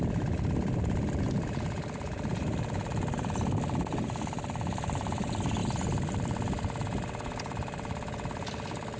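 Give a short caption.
Small dinghy outboard motor running steadily, with gusts of wind buffeting the microphone.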